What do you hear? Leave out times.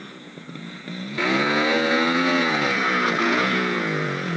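Trials motorcycle engine revving in several bursts, its pitch rising and falling with each blip of the throttle as the rider works through a rocky section.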